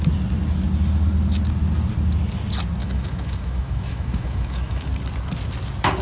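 Small crisp crackles and rustles of washi tape being peeled off its roll and torn by hand, with a longer rip about five and a half seconds in, over a low steady rumble.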